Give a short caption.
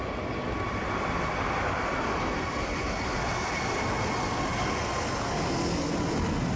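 Airbus A380-841's four Rolls-Royce Trent 970 turbofans at takeoff thrust: a loud, steady jet roar through the takeoff roll and climb-out.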